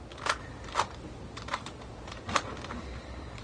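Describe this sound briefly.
Plastic 2x2 Rubik's Cube being twisted by hand, its layers clicking and clacking at irregular intervals.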